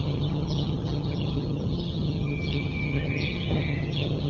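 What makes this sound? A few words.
birds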